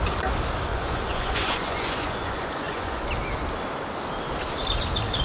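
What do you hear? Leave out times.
Split-face concrete blocks being set by hand onto a block course.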